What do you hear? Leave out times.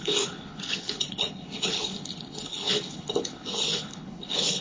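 Fillet knife cutting a corvina fillet free along the skeleton, crackling and scraping irregularly as the blade passes over the fish's small bones.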